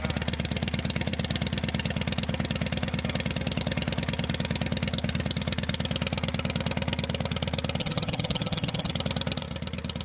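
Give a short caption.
A vehicle engine running steadily with a fast, even firing pulse.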